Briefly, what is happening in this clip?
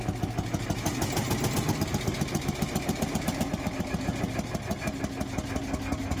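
Pampa tractor's single-cylinder hot-bulb two-stroke engine running with an even, pulsing beat as the tractor drives off.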